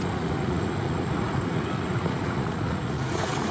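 Steady rushing outdoor background noise with no distinct event, and a brief rise in high hiss about two and a half seconds in.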